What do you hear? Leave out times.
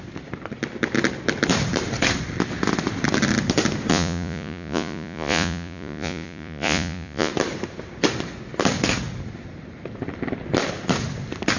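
Snow Blind 66-shot firework cake firing.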